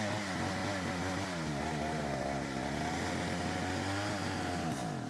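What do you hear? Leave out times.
Chainsaw revving up and down over and over.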